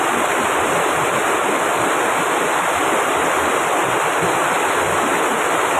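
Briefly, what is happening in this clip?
A shallow mountain river rushing over rocks in white-water rapids: a steady, even rush of water.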